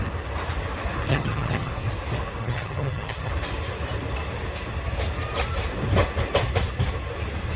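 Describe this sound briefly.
Passenger train coach running along the track, heard from its window: a steady rumble of the wheels with clickety-clack over the rail joints.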